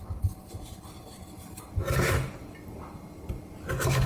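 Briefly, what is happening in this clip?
Kitchen knife cutting cucumbers.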